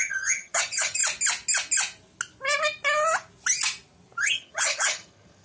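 Rose-ringed parakeet calling: a quick run of about fifteen short whistled calls and squawks, several a second with brief pauses, many gliding up or down in pitch.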